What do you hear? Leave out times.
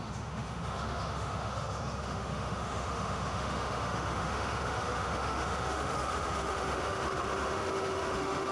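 High Speed Train (InterCity 125) passing at speed.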